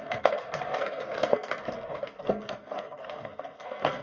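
Rapid clicking and rattling of plastic toy packaging being handled as an action figure is worked free of its box, over a steady hum.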